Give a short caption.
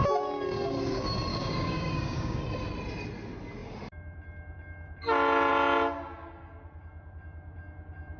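Train horns from several trains in turn. First two short toots from a Transperth B-series electric railcar.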